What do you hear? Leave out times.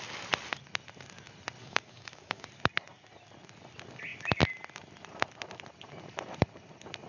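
An open wood fire crackles and pops under a hot stone cooking slab, with sharp pops scattered irregularly throughout.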